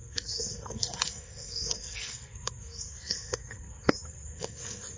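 A bird chirping repeatedly with short rising calls, over scattered soft clicks and taps; one sharp click about four seconds in is the loudest sound.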